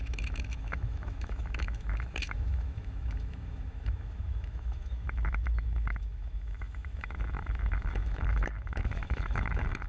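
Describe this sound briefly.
An off-road 4x4's engine running as it drives over a rough dirt track, with knocks and rattles from the bumps.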